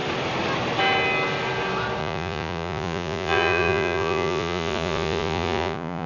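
A bell tolling slowly, struck twice about two and a half seconds apart, each strike ringing on over a steady hum. The ringing cuts off abruptly near the end.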